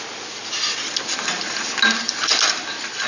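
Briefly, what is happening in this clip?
Irregular small scraping, rustling and clicking as a strip of paper towel is worked between a toaster's metal switch contacts and rubbed against its sheet-metal frame, wiping away sandpaper grit.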